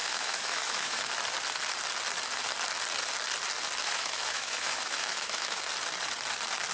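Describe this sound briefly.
Food sizzling on a hot grill: a steady crackling hiss that neither rises nor falls.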